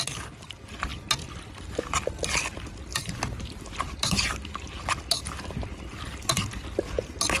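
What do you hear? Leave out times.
Metal spoon stirring and scooping sliced garlic in chili sauce in a stainless steel pot, clinking and scraping against the pot many times over.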